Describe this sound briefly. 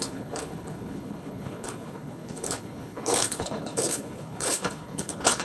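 Scattered metallic clicks and clinks of screws and hand tools being handled on a refrigerator's sheet-metal top as its handle hardware is unscrewed.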